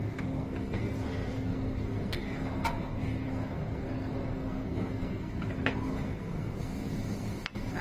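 Restaurant buffet din: a steady low hum under a murmur of voices, with a few sharp clinks of serving utensils and dishes against the metal buffet trays.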